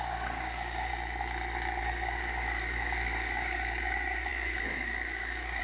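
HVAC vacuum pump starting up and running steadily, a low motor hum with a steady high whine, as it pulls a vacuum on a recovery tank through the hoses for a leak-tightness test.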